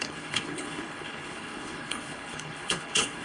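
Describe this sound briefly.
Sharp plastic clicks and taps as a plastic part is pressed back into place on a Sony SL-100 Betamax deck's mechanism. There are about half a dozen.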